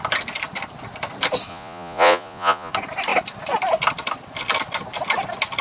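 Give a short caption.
Irregular metallic clinks, clicks and knocks as the steel control lever, linkage bracket and bolts of a tow-behind broadcast spreader are handled and fitted by hand.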